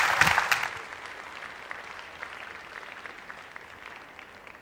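Audience applause fading out: loud for about the first second, then dropping sharply to faint scattered claps that die away.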